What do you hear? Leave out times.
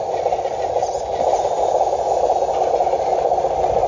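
Radio-controlled scale dump truck's electric motor and gearbox whining steadily as it drives loaded with dirt.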